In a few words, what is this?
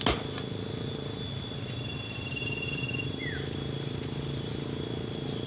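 digging tool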